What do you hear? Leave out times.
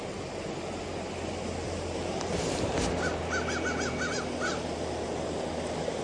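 A mountain river rushing steadily over rocks.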